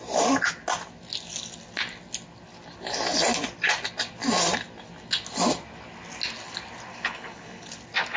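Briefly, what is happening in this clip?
Cooked crab being cracked and picked apart by hands in thin plastic gloves, with crackling shells, crinkling gloves and close-up chewing and mouth sounds. Now and then a short sound from the eater's voice.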